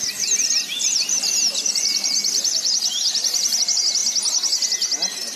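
Many white-eyes (pleci) singing at once, as at a songbird contest: a dense tangle of high chirps and twittering. From about one and a half seconds in, one bird holds a fast, even trill of roughly a dozen notes a second for over three seconds, all over a low background murmur.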